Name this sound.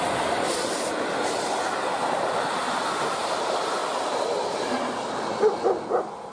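passenger train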